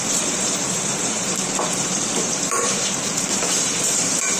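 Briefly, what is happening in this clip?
Chopped onion and tomato frying in oil in a stainless steel pan with a steady sizzle.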